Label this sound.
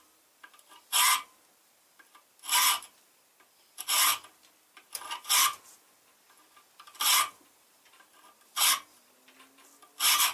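hand file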